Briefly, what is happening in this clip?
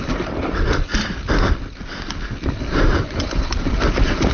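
Enduro motorcycle on a rough section: the engine revs unevenly amid repeated knocks and clatter.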